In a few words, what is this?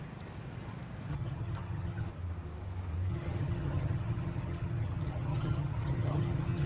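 vehicle engine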